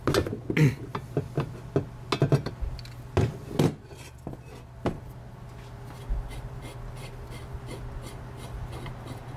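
An antique brass blowtorch being handled on a table: a run of sharp metal knocks, clicks and scrapes as its pump knob and fittings are gripped and worked, then a faint, even ticking of about three or four a second.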